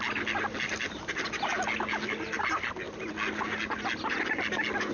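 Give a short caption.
A flock of mallard ducks quacking and chattering, many calls overlapping without a break.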